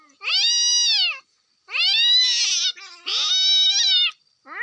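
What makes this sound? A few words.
cat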